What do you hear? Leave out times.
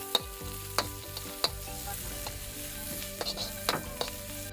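Curry paste, chilies and herbs sizzling in a hot metal wok while a slotted metal spatula stirs and scrapes, with frequent sharp clinks of the spatula against the pan.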